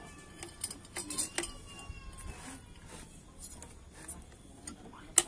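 Cylinder block being worked down over the piston and mounting studs of a Yamaha Mio M3 125 engine: scattered light metallic clicks and taps, with one sharp click about five and a half seconds in.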